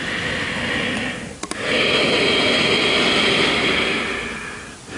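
A woman breathing slowly and deeply while holding a yoga stretch: long, soft breaths that swell and fade over a few seconds each, with a small click about one and a half seconds in.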